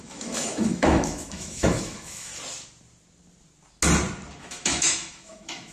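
Wardrobe drawers and cabinet doors being opened and shut: a series of about five sharp knocks and bangs, the loudest about three and a half seconds in.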